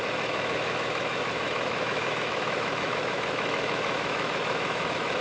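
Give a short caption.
Ford 9600 tractor's 6.6-litre six-cylinder diesel engine running steadily at low revs as it pulls a trailer at walking pace, growing gradually louder as the tractor draws nearer.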